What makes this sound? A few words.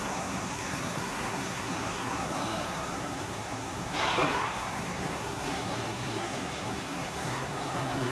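machinery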